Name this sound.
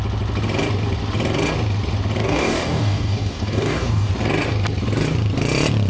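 motorcycle engine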